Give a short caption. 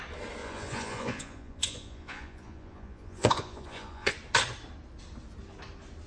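Glass canning jars of home-canned soup being handled and opened: several sharp clinks and knocks of glass and metal lids at irregular intervals.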